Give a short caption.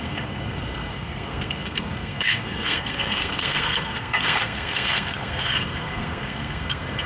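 Dry leaves crunching and rustling underfoot.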